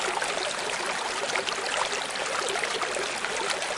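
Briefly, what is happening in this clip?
Steady rushing of running water, like a stream, even throughout with no surges, light and hissy with little deep rumble.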